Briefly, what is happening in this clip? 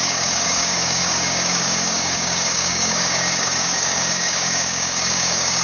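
Kazan Ansat helicopter's twin turboshaft engines running on the ground with the main rotor turning: a steady turbine whine over a broad hiss and a low hum, not changing.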